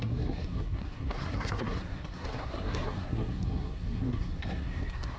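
Wind buffeting the microphone of an action camera on a mountain bike descending a dirt and stone trail, with tyre noise and scattered clicks and rattles from the bike running over rough ground.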